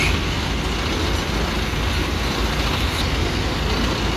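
Diesel engine of an Ace hydra crane running steadily as it holds and swings a suspended backhoe loader, heard mostly as a low rumble.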